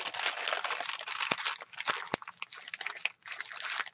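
Crinkled notebook paper crackling as a page is lifted, turned and smoothed flat by hand: a dense rustle for about the first second, then scattered crackles with a couple of sharp clicks.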